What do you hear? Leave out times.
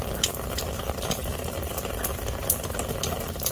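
Outdoor air-conditioning condenser running steadily after a new capacitor and hard start kit were fitted: an even whooshing hum with scattered faint ticks.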